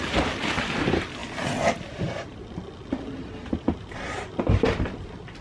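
Bubble wrap and a cardboard box rustling and crinkling as a bubble-wrapped handbag is lifted out of the box, with a few light knocks and a dull thump about five seconds in.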